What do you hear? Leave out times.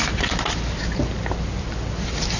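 Hands handling a small assembled LEGO brick figure over a paper instruction sheet.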